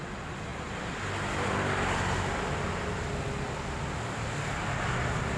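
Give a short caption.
Street traffic: a motor vehicle passes close by.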